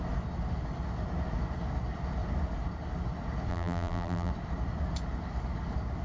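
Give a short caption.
BNSF diesel locomotive's engine running steadily at close range, a loud, even rumble.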